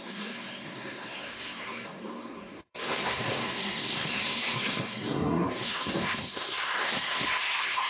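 Steady hissing, cut off briefly about three seconds in, then louder in two long stretches of a couple of seconds each.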